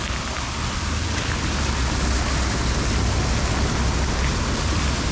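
Cars driving through a flooded road, their tyres hissing and spraying through standing water in a steady rush, mixed with wind on the microphone.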